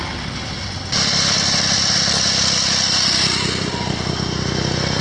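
Antique motorcycle engines running as the bikes ride by close at low speed, a steady low engine note. The sound changes abruptly about a second in, with more hiss above the engine.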